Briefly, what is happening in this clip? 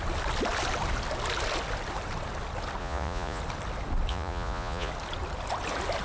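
Water splashing and lapping irregularly.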